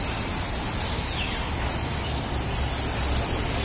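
Several electric RC on-road cars racing on a track: their motors give a high whine that glides up and down in pitch as they speed up, slow and pass, over a steady low rumble.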